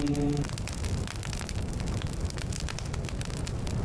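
Wood fire crackling, with many irregular sharp pops and snaps over a soft hiss. A held chanted note fades out in the first half-second.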